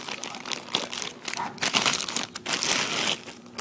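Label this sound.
rustling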